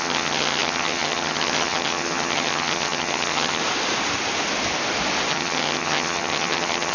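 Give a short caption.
Monsoon-swollen river in flood, its fast muddy current rushing past in a loud, steady wash of turbulent water.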